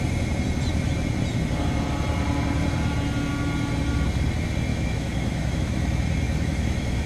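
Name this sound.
boat engine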